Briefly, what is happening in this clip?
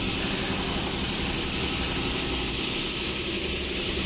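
Steady hiss of compressed air, such as sandblasting or spraying equipment, over a steady low machine hum.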